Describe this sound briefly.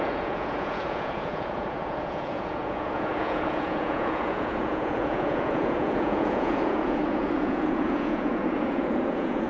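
Jet airliner engines running loud and steady.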